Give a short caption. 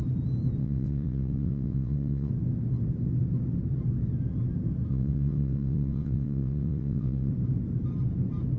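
Cabin noise of an Airbus A330-200 in flight: a steady rumble of engines and airflow.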